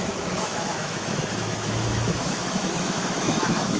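Off-road vehicle's engine running as it drives along a flooded sandy track, with tyres splashing and hissing through shallow water.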